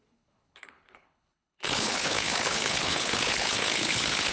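Milwaukee M18 FUEL Gen 2 half-inch mid-torque impact wrench hammering steadily on a 33 mm semi-truck lug nut tightened to 500 ft-lb, starting a little under two seconds in; the nut has not yet broken loose. A few faint clicks come before the hammering starts.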